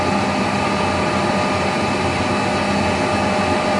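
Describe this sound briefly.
Electric stand mixer running steadily, its whisk beating eggs and sugar in a steel bowl.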